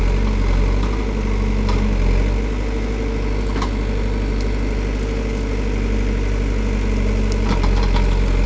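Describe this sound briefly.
Caterpillar 424B backhoe loader's diesel engine running steadily while the backhoe digs through brush, with a few short sharp cracks.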